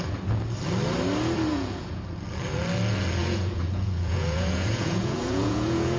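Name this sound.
car engine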